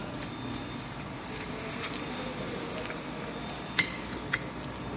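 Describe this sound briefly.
Light metallic clicks, taps and a few short scrapes from hand tools and small metal parts as the valve housing of a clutch booster is dismantled on a bench, over a steady background hum.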